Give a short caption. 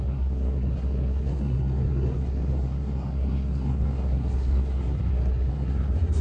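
Interior ride noise of a 2007 Orion VII hybrid-electric city bus: a steady low drivetrain and road rumble.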